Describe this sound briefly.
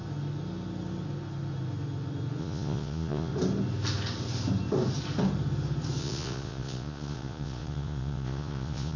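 Hand-cranked generator whirring, its hum rising and falling in pitch as the cranking speeds up and slows, with a few sharp clicks and knocks in between.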